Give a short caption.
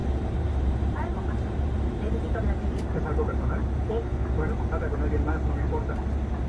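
Steady low drone of a coach bus's engine and tyres at highway speed, heard from inside the cabin.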